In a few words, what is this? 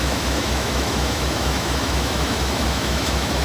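truck engine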